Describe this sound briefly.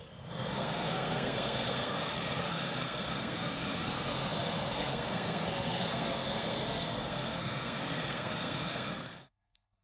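Electric jeweller's rolling mill running with a steady hum.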